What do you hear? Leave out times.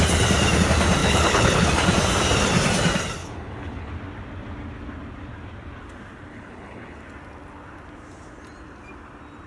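Amtrak passenger train passing close at speed.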